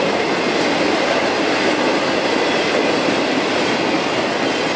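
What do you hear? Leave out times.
Intermodal freight train's double-stack container cars and trailer-carrying flatcars rolling past close by: a loud, steady rolling noise of steel wheels on rail.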